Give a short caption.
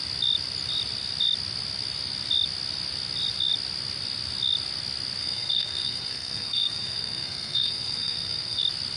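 Night insect chorus: crickets giving a steady high-pitched trill.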